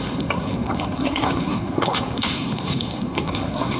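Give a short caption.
A person eating saucy instant stir-fried noodles fast, close to the microphone.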